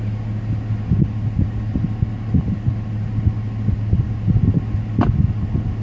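Steady low hum of an idling vehicle, with irregular low thumps of wind buffeting the microphone and one short sharp crack about four and a half seconds in.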